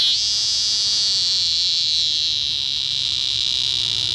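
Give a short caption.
Scissor grinder cicada (Neotibicen winnemanna) singing a loud, high buzz.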